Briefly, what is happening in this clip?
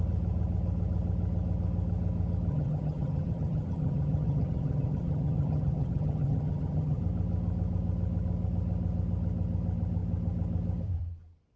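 2019 Ram pickup's engine idling after a cold start, heard at its dual exhaust pipes: a steady, deep exhaust note that eases slightly in loudness.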